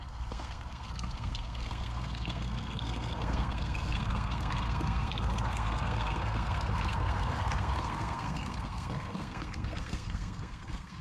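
Thin stream of water from the spout of a concrete drinking fountain pouring into its water-filled basin, a steady splashing trickle. It grows louder toward the middle and fades near the end, over a low rumble.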